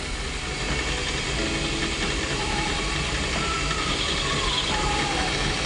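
Small milling machine running steadily as a drill and then a countersink cut into steel flat-stock clamp jaws.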